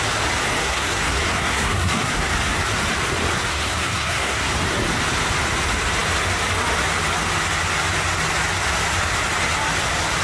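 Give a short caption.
Steady rushing of water cascading down the 64-foot Waterwall fountain into its basin, an even, loud wash of noise.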